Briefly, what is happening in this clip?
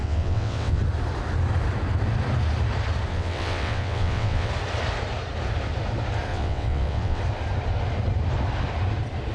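Intermodal freight train's trailer-carrying flatcars rolling past: a steady low rumble of steel wheels on rail, with scattered clicks and clacks from the wheels.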